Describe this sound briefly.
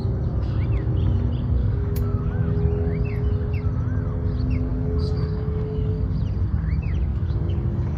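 Morning outdoor ambience: birds chirping and calling.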